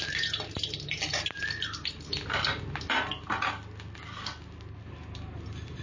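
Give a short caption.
Metal spatula clinking and scraping in a steel kadai of hot oil. After ingredients are tipped in.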